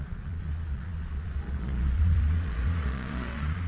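A low background rumble that swells a little about halfway through and then eases off.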